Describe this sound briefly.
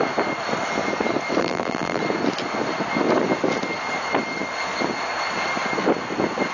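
Union Pacific diesel locomotive rolling slowly past with its engine running, and scattered sharp clanks and knocks from the wheels and running gear. A thin steady high whine runs over it.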